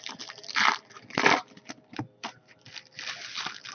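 Crinkling and rustling of packaging being handled: a string of irregular crackles and scrapes, with louder bursts about one and a half seconds in and a longer rustle near the end.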